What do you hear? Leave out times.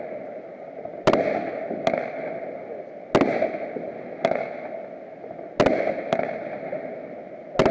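Fireworks display.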